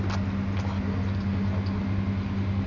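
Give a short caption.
A steady low electrical-sounding hum, with faint ticks and two brief rustling scrapes as rice and curry are mixed by hand on a plate.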